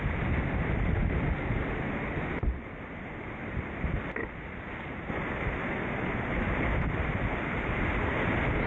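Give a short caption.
Whitewater rapids of a creek rushing loudly around a kayak, heard close up from the boat, with occasional low thumps and a few sudden short drops in level.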